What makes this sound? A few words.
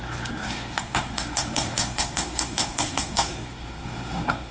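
fingernail tapping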